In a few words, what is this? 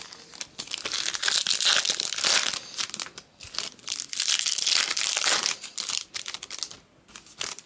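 card pack wrapper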